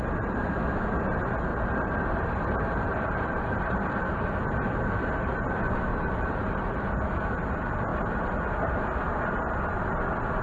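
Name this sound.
pickup truck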